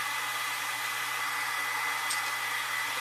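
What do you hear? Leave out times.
TIG welding arc from a PrimeWeld TIG225X burning steadily on a stainless steel T-joint: a continuous hiss with a held tone.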